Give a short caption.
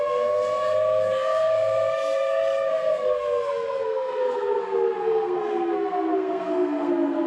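Federal Signal Thunderbolt 1000T tornado siren sounding the attack signal.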